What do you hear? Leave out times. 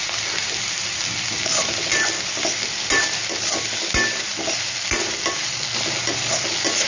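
Chopped onion and green capsicum sizzling in hot oil in a metal kadai, with a spatula scraping and knocking against the pan as they are stirred.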